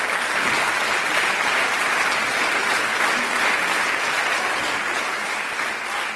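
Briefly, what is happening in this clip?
Audience applauding.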